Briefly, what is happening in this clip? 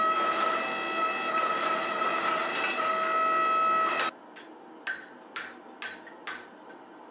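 Hydraulic forge press pump running with a steady whine, as a punch is driven through a hot axe head to open the eye.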